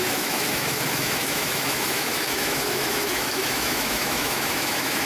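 Heavy rain pouring onto a paved street, a steady, even hiss.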